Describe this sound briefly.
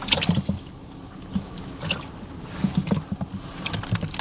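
Irregular knocks and clunks of fishing gear being handled in a boat, over a steady low hum.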